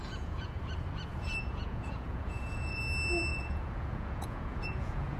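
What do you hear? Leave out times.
Low steady rumble of outdoor background noise with scattered light clicks.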